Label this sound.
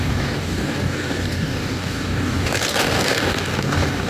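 plastic bag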